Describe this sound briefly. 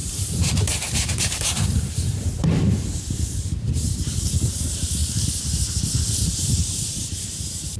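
Fiberglass gelcoat patch being wet-sanded by hand with fine-grit paper (600 up to 1500 grit): a steady, high, hissing rub of paper over the hard surface.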